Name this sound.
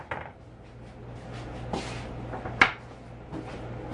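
cake pan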